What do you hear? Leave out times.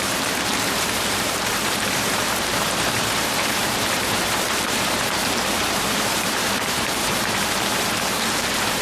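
Steady rain falling: an even hiss with scattered faint small ticks.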